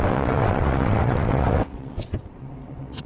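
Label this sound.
trolling motor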